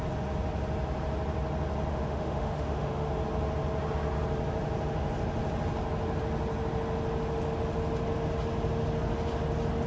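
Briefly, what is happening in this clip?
Scania L94UB bus heard from inside the saloon: the rear-mounted nine-litre five-cylinder diesel drones steadily under road noise.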